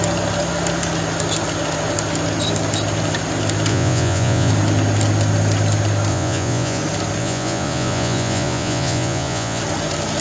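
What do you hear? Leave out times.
G-scale model freight train rolling past on garden-railway track: a steady low hum that swells and fades, with light clicking of the cars' wheels over the rail joints.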